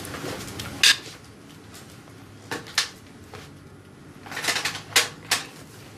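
Scattered short, sharp clicks and taps of makeup tools, a brush tapped and dabbed against a small makeup palette. The loudest click comes about a second in, with a few more later.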